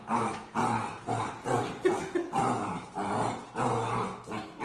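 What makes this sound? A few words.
dog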